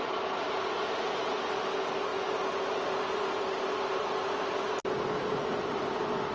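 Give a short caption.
Cabin noise of a Konstal 105Na tram.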